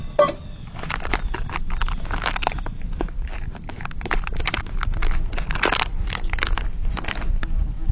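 Foil-lined freeze-dried meal pouch crinkling and rustling in the hands as it is pressed closed and worked after hot water goes in. About half a second in there is one sharp, short clink from the metal mug being set down.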